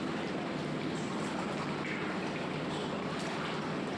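Steady sloshing and lapping of choppy water, an even wash of noise with no distinct knocks or splashes.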